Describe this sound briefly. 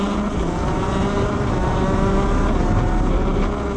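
Shifter kart's 125cc two-stroke engine at racing speed, heard from on board: its pitch falls as the kart slows for corners and climbs again under throttle, several times over.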